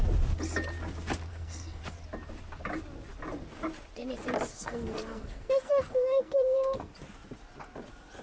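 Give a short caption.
Electric surface jet pump with a pressure tank, on a test run to see that it works and builds pressure: after some clanking of fittings.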